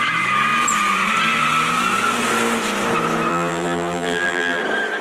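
Two Opel Calibra Turbos with 2.0-litre turbocharged four-cylinder C20LET engines accelerating hard from a drag-race launch. The engine notes climb, drop back at gear changes and climb again, over tyre squeal from wheelspin.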